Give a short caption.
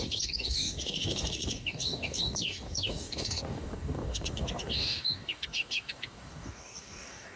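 Small birds chirping, in quick runs of short calls throughout.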